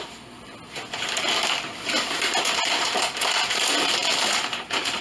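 Plastic snack bag of pretzel thins being pulled open and crinkled by hand: a dense, irregular crackle that starts about half a second in and is loudest in the middle.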